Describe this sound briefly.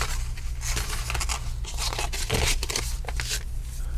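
Scissors cutting paper in a run of separate snips, with paper rustling and being handled between the cuts.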